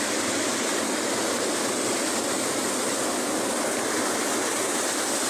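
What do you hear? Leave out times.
Ocean surf breaking and white water washing over and around a rocky reef shelf.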